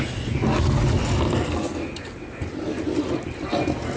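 A child's voice making a low, rumbling jet-engine noise for a toy airliner, with a sharp knock just as it begins.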